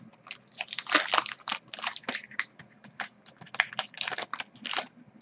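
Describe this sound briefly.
Foil wrapper of a 2011 Bowman Platinum baseball card pack crinkling and tearing as it is opened by hand.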